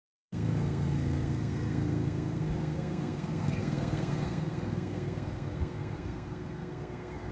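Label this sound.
sewing machine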